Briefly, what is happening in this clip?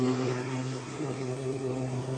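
Light aircraft's propeller engine droning steadily, its pitch wavering slightly as the plane tumbles.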